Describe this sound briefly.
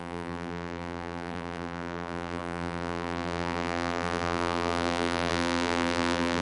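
Megabus Yutong GT12 coach pulling away and approaching.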